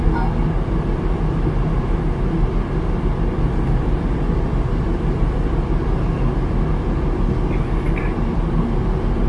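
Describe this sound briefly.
Steady low drone of a large ferry's machinery, its engines and ventilation, heard on the open deck. A few faint ticks are scattered through it.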